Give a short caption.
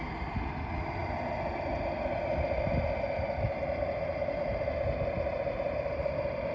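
Small electric motor of an RC model tugboat whining steadily.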